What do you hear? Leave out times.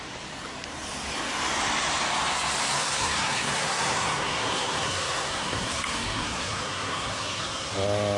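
A motor vehicle passing by.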